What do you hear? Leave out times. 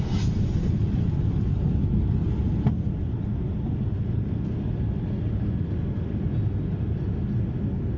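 Cabin noise of an Airbus airliner taking off and climbing out: a loud, steady rumble of the jet engines and rushing air, with a few faint knocks.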